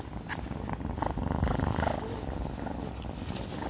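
A kitten purring close by, faint and low, louder for a moment in the middle.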